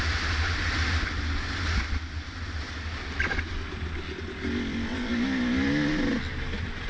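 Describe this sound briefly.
Two-stroke motocross bike engine revving up and down hard as it is ridden round the track.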